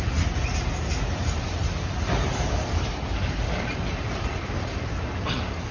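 Freight train of autorack cars rolling past, a steady low rumble of steel wheels on the rails with a few faint clicks.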